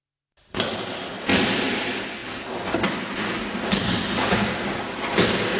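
Judo breakfalls on tatami mats: bodies and arms slapping down onto the mats in sharp thuds, four loud ones a second or so apart, echoing in a large hall over steady background noise. The sound cuts in about half a second in.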